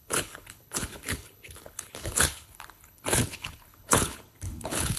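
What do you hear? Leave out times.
Glossy slime being squished and pressed with the fingers, part of it into a plastic ice-cube tray mould, giving many sharp pops and crackles as trapped air bursts.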